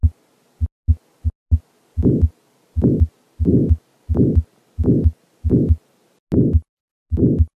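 Stethoscope recording of the heart of a patient with aortic valve sclerosis: a systolic murmur with each beat that peaks early in systole. It opens with a few short knocks, then the beats come regularly, about three every two seconds.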